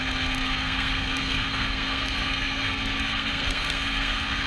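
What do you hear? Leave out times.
Yamaha Cygnus scooter's single-cylinder 125 cc engine running on the move over a steady rush of wind and wet-road noise.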